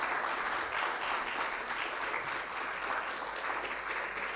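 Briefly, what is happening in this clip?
Audience applause in a lecture hall.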